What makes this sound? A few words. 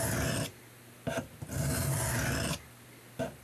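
knife sharpening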